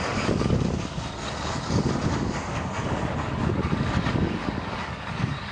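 Twin-engine jet airliner on final approach, heard as a steady, rumbling engine noise.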